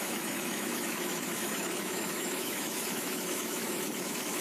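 Tour boat's engine running steadily.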